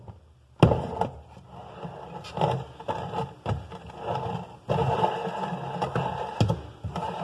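Plastic agitator of a Colormaq washtub struck clockwise by hand, two sharp knocks near the start, then scraping and rattling as the loosened agitator is turned on its shaft. The blows free the agitator so it can be lifted off.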